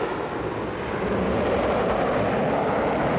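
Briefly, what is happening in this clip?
F-15E Strike Eagle's twin Pratt & Whitney F100 turbofans in afterburner, a loud, steady jet roar.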